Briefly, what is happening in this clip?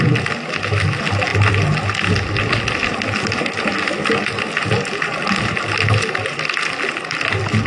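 Underwater ambience heard through a GoPro housing: a dense, steady crackle of fine clicks, with irregular low bubbling rumbles and a couple of sharper clicks.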